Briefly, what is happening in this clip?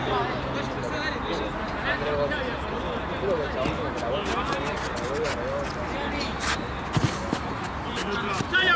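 Football players shouting and calling to each other during play, with several sharp thuds of the ball being kicked on artificial turf.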